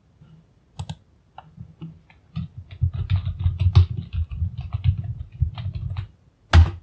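Typing on a computer keyboard: a quick run of keystrokes, then one louder key click near the end.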